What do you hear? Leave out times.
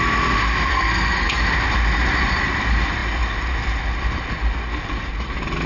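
Kart engine heard on board, its pitch climbing steadily along two straights.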